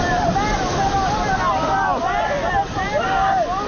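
Whitewater rapids rushing loudly around an inflatable raft, with wind buffeting the action-camera microphone, and several people yelling and whooping over the noise of the water.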